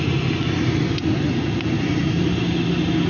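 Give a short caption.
Slanti (papad fryums) frying in a large wok of hot oil: a steady sizzle over a continuous low roar, with a few faint clicks.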